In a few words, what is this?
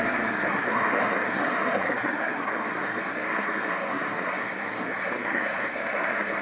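airplane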